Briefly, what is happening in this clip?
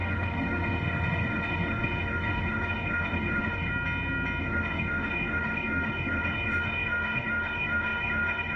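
Railroad grade-crossing warning bell ringing in rapid, even strokes over the low rumble of a passing diesel railcar and traffic.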